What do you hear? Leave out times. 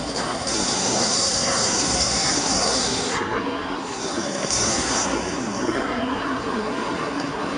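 A Tokaido Shinkansen train alongside the platform: a steady rumble and hum of wheels and equipment.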